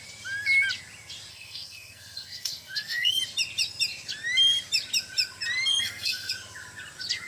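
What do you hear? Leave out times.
White-crowned shama (Bornean murai batu) singing.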